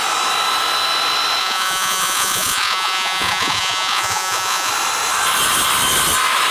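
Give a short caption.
Circular saw cutting slots across PVC pipe, its motor running at a steady whine with a surge each time the blade bites into a pipe.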